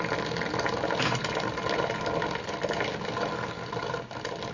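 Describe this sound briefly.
Homopolar motor running: a wire coil spinning around a battery standing on a neodymium magnet, giving a faint, steady rattle and scrape as the wire rubs on its contacts.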